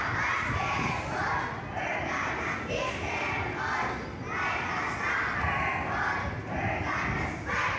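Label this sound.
children cheering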